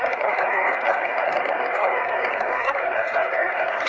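Icom IC-7000 transceiver on 27.555 MHz upper sideband, its speaker giving a steady, thin hiss of static with no station coming through, and a few faint ticks.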